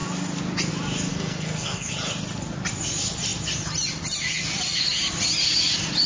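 Macaques squealing during a chase: short high-pitched squeals, most of them in the second half, over a steady hiss.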